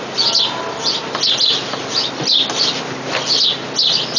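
A bird chirping over and over, short high descending chirps about two a second, with one light tap about three seconds in.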